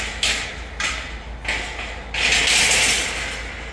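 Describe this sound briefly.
Green steel-mesh gate being shut, bolted and padlocked: repeated metal clanks and rattles of the gate frame, sliding bolt and padlock, coming irregularly throughout.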